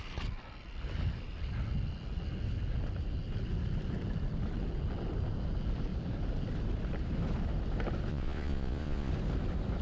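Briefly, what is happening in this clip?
Wind rushing over an action camera's microphone as a mountain bike rolls fast down a grassy moorland trail, a steady low rumble.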